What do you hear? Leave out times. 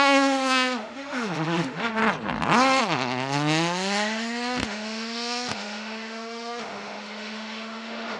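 Ford Fiesta WRC's 1.6-litre turbocharged four-cylinder engine revved hard and dropping again and again as the car spins donuts, with tyres squealing on the tarmac.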